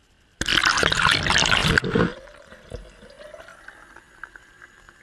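Water rushing and splashing loudly into a bowl for about a second and a half, then stopping abruptly and trailing off into scattered drips and small splashes.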